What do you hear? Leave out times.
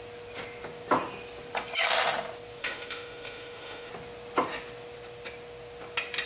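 Scattered clicks and light metallic clinks of small carburetor parts being handled and fitted back onto a lawn mower engine, with a few sharper knocks, over a steady high thin whine.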